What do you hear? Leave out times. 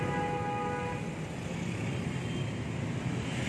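Motorcycle riding through dense city traffic: the bike's engine runs steadily under the passenger among other motorbikes and cars.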